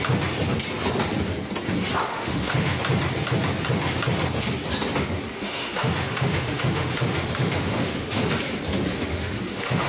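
An automatic plastic-card punching and sorting machine running: a steady mechanical hum with a dense, continual clatter of clicks from its moving parts.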